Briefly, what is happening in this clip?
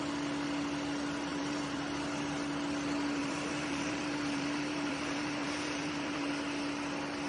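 Water tanker truck's engine running steadily with a constant hum, under a wide hiss.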